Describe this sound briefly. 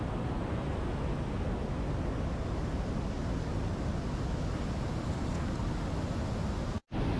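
Whitewater rapids of the Ötz River rushing steadily and loudly, a dense unbroken wash of water noise.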